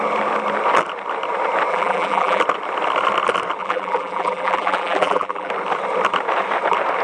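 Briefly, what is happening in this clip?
Steady rushing wind and tyre noise of a road bicycle riding at speed, heard through a camera mounted on the bike, with occasional sharp knocks from bumps in the road.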